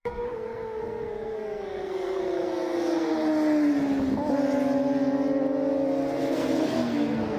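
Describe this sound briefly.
Supersport and superbike racing motorcycle engines at high revs working through a corner, their pitch climbing and dropping as the bikes accelerate, shift and pass.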